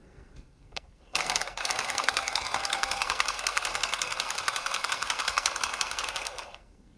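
Milwaukee cordless copper tubing cutter (Pipeslice) running for about five seconds as it cuts round a 28 mm copper pipe frozen solid, a steady motor sound with fast, even ticking. It starts about one and a half seconds in and stops near the end.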